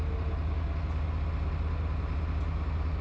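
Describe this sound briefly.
A fishing boat's engine running with a steady, deep drone.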